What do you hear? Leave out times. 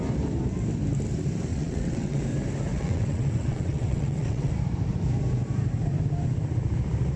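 Busy street ambience: a steady drone of vehicle engines, with the voices of people talking nearby.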